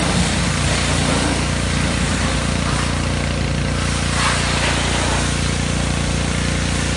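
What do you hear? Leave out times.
Yamaha gas-powered pressure washer running steadily under load while the wand sprays water onto the car.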